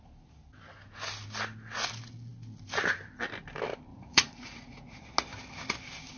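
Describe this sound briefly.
Small foam beads crunching and crackling as a bead-filled rubber balloon is squeezed and emptied onto a tray of white foam, in irregular sharp crackles.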